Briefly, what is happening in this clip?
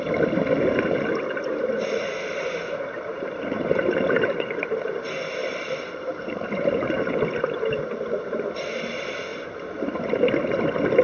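Scuba regulator breathing heard underwater: a short hiss on each inhale.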